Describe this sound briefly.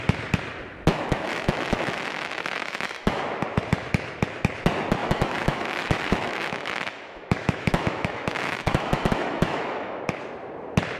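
Consumer aerial fireworks from a finale of 500-gram cakes and ball shells firing in a rapid barrage.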